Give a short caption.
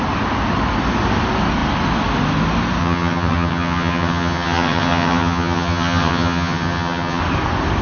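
Road traffic.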